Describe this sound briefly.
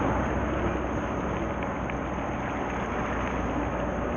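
Steady noise of a fishing boat at sea: the engine running low under water washing along the hull.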